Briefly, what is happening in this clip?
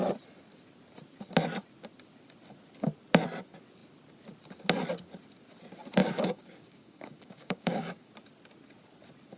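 Embroidery thread being pulled through taut cotton fabric in a hoop.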